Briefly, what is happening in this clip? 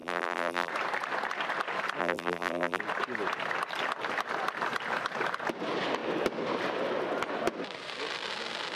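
Crowd applauding, with sharp cracks of firecrackers going off and voices among the crowd.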